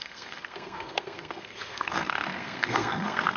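Animal calls from lions and a Cape buffalo herd squaring off, over a noisy background, louder in the second half.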